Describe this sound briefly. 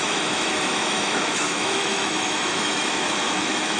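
Caterpillar TL1055C telehandler's diesel engine running steadily under hydraulic load as the boom is raised and lowered, with a constant tone that wavers slightly in pitch.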